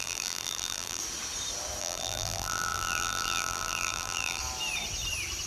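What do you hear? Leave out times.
Layered tropical rainforest ambience: a steady high insect drone.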